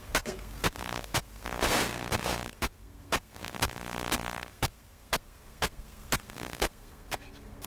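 Sharp clicks at a steady rate of about two a second over a steady low hum. Between about one and four and a half seconds in, a denser stretch that may be faint voices comes in under the clicks.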